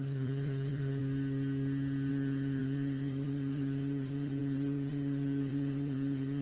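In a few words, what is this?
humming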